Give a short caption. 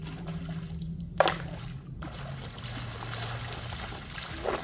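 Bare feet wading through a shallow stony stream, the steps splashing and sloshing irregularly in the water.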